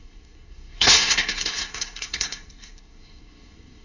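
A single shot from an Aimtop SVD gas-blowback airsoft rifle about a second in, test-firing after a fix for doubling, followed by metallic clinking and rattling from the hanging tin-can target for about a second and a half.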